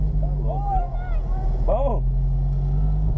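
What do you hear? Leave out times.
Audi R8 engine running as the car drives slowly in traffic, its pitch rising and falling several times as it speeds up and eases off.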